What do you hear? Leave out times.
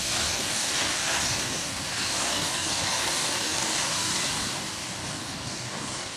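Steady rushing noise of a flash flood's mudflow pouring across the valley floor.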